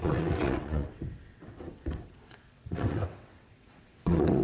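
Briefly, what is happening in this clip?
Old lead-acid UPS battery pack being unplugged and pulled out of its plastic case: a run of small clicks from the wire connectors.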